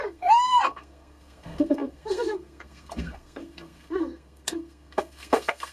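A young child's wordless high-pitched vocal sounds, including one long squeal that rises and falls about half a second in, with a few sharp clicks and taps in between.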